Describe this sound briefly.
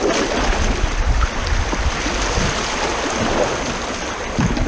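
Shallow river current rushing and rippling around a moving canoe, with canoe paddles dipping and splashing in irregular strokes. A low, uneven rumble of wind on the microphone runs underneath.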